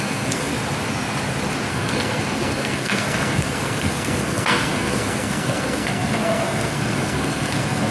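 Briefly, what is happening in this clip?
Metal tongs clicking against a ceramic bowl as food is set into it.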